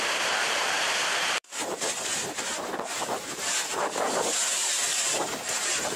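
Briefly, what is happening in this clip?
Rough, storm-whipped sea: a steady rush of breaking waves and wind.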